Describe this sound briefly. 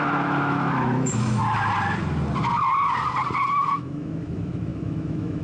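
Subaru Impreza GT's turbocharged flat-four engine revved hard, its pitch rising and falling again and again as the car slides on loose gravel, with tyres scrabbling and skidding.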